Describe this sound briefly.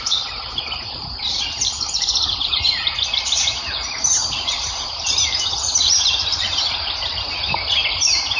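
Dawn chorus: several birds singing at once, a continuous faint tangle of short chirps and trills, over a low steady rumble.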